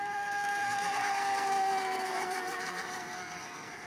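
Radio-controlled rigger race boat running at speed across a lake, its motor a steady high whine that swells, then drops slightly in pitch and fades as the boat moves away.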